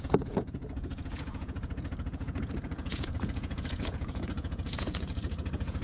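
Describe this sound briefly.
Steady low drone of a boat engine running nearby, heard from a plastic kayak on calm sea, with a few short knocks of gear against the kayak's hull.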